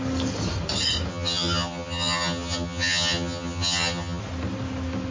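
Metal cutlery scraping and clinking against a plate, about five short scrapes spread over a few seconds as the last of the food is scooped up.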